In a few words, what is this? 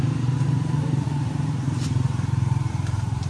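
vehicle engine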